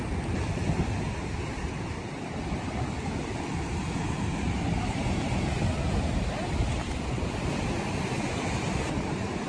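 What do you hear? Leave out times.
Sea surf washing against a rocky shore, a steady rushing hiss, with wind buffeting the microphone.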